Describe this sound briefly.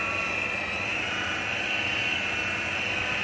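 Handheld electric rotary car polisher running with a steady high whine as its pad buffs the car's painted body panels.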